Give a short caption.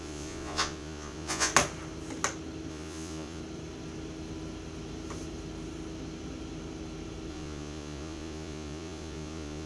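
Steady machine hum with several steady tones.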